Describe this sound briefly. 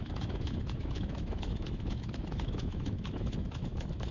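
Hoofbeats of a trotter horse trotting in harness on a dirt track, a quick, even beat of hooves over a steady low rumble.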